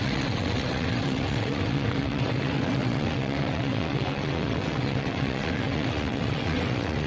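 Tractor's diesel engine running steadily while its hydraulics tip up the loaded sand trolley.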